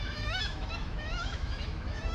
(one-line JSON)
{"title": "St Nicholas Cliff, Scarborough, UK - kittiwakes at the grand hotel ...", "date": "2019-07-25 10:12:00", "description": "kittiwakes at the grand hotel ... SASS ... bird calls ... herring gull ... background noise ... voices ... footfall ... traffic ... boats leaving the harbour ... air conditioning units ... almost a month since the last visit ... the ledges etc are very cramped now ... the young are almost as big as the adults ... many are enthusiastic wing flappers exercising their wings ...", "latitude": "54.28", "longitude": "-0.40", "altitude": "36", "timezone": "Europe/London"}